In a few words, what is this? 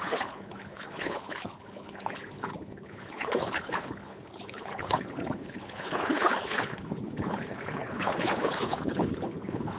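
bow wave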